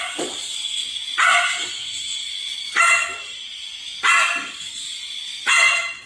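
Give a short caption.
Small puppy barking at a rat.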